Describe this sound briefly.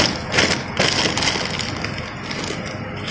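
Clear plastic bag crinkling and crackling as it is pulled off a small cardboard box.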